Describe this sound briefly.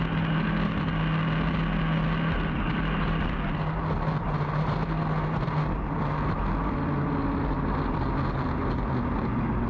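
Outboard engine of a racing tunnel-hull boat running hard at racing speed, mixed with the rush of water and spray along the hull.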